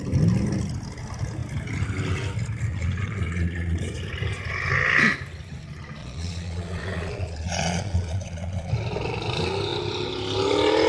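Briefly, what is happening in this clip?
Off-road SUV engine revving hard as it churns through deep mud, rising and falling in pitch in several long pulls.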